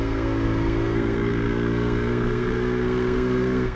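Honda CG 150 Titan single-cylinder engine running at steady throttle under way, a constant even note through its crackly aftermarket exhaust. The note drops and breaks off briefly near the end, then picks up again.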